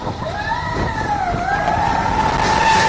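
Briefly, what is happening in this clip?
Mine-train roller coaster rattling and rumbling along its track at speed, with wind on the microphone.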